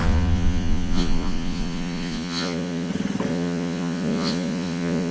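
A small engine running steadily, with a fast even pulsing beat; its deep low note fades out over the first couple of seconds. A few faint splashes of hands working in muddy water.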